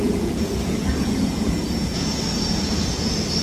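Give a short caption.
London Underground Central line 1992 stock train running at the platform with a steady low rumble.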